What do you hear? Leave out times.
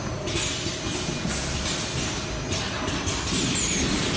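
Packaging-line conveyor running with a steady machine hum and a faint steady tone, broken by irregular sharp clacks and knocks from the plastic motor-oil jugs riding along its metal guide rails.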